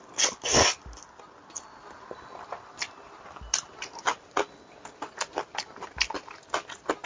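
Eating sounds: a couple of loud slurps of instant noodles about half a second to half a second in, then wet chewing with quick, irregular clicks.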